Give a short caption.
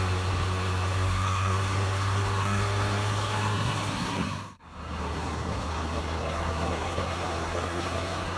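Başak tractor's diesel engine running steadily, loud.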